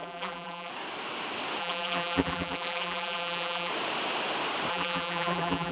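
Hurricane wind gusting through trees, a steady rushing that swells after about a second and holds strong. Near the end gusts start buffeting the microphone with choppy low thumps.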